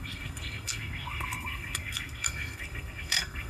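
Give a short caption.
A metal spoon clinking against a ceramic bowl several times as shredded green mango salad is mixed.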